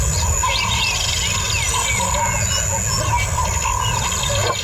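Small birds chirping and calling, many short rising and falling notes over a steady low rumble.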